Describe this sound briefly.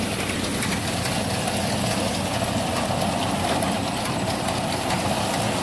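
Tractor engine and a tractor-mounted BCS reaper binder running steadily while cutting standing wheat and tying it into sheaves, with no break or change in pace. The binder has just had its pressure plate and pressure roller ground down and its spring tightened, and is now releasing the tied bundles.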